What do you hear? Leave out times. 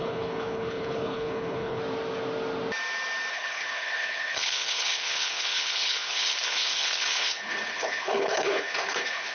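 MIG welder arc welding a bolt into a steel plate.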